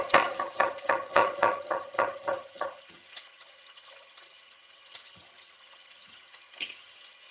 Rodenkirchen, Köln, Deutschland - cologne, rodenkirchen, simple, cooking
Inside the simple company kitchen. The sound of a gas stove ignition followed by the sound of hot oil and mashed vegetable ingreedients.
soundmap nrw - social ambiences and topographic field recordings
Cologne, Germany